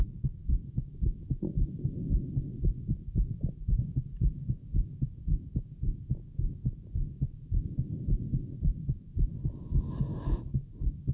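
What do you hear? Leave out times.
A woman's fast heartbeat heard through a Littmann acoustic stethoscope on her chest: a steady, quick run of low thuds.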